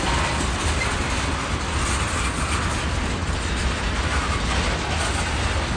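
Freight train cars, covered hoppers and a tank car, rolling past: a steady low rumble of steel wheels on the rails.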